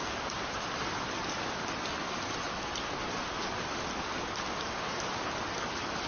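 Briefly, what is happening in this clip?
Steady, gentle rain falling: an even hiss of drops with occasional sharper single drop ticks standing out.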